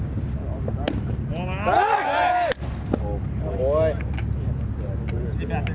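A voice shouting a long, drawn-out call at a baseball game, then a shorter shout about two seconds later, over a steady low outdoor rumble. There is a sharp crack about half a second in, and another as the long shout cuts off suddenly.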